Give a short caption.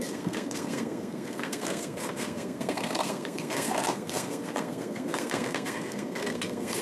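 Scissors snipping into folded paper, with the paper rustling as it is handled: a run of short snips and crinkles.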